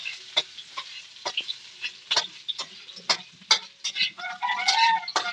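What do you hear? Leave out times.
A utensil scraping and tapping in a frying pan over a wood fire as chopped onion is stirred and sautéed in oil, with a faint sizzle; the strikes are sharp and irregular.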